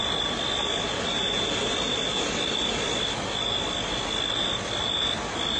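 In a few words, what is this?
animal call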